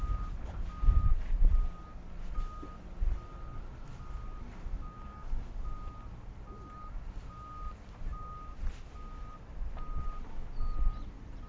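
A vehicle's reversing alarm beeping steadily, one tone about twice a second, over a low rumble.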